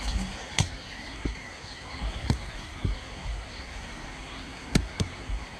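Low rumble of wind on the microphone, with four sharp clicks of small fishing tackle being handled, the last two close together; birds chirp faintly.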